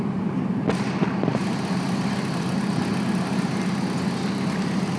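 Boat yard travel lift's engine running steadily, with one sharp knock about a second in and a few lighter clicks just after.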